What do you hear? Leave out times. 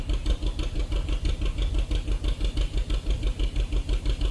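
Narrow boat's diesel engine running steadily under way, with an even, rapid low beat.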